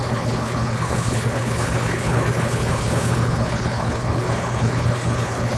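Steady low hum and even rush of air from ventilation fans, running without change.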